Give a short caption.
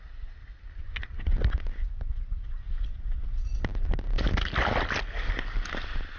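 Water sloshing and churning close to an action camera at the surface of a pool, over a heavy rumble of wind and handling noise on the microphone.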